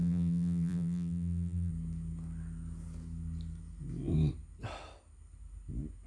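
A guitar chord left ringing, its low notes slowly dying away over about four seconds. Then, about four seconds in, a person's two short breathy vocal sounds, like sighs.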